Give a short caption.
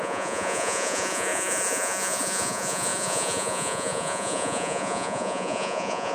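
Racing jet boat's engine running flat out as the boat speeds past.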